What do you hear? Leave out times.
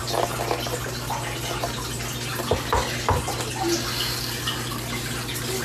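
Aquarium filter trickling water steadily with a low hum, under light handling of a paper bag being fitted into a hand paper crimper. A few short clicks.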